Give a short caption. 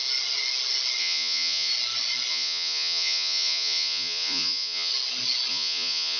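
Angle grinder running with an abrasive disc, grinding rust off a steel sickle blade: a steady high whine over a loud grinding hiss.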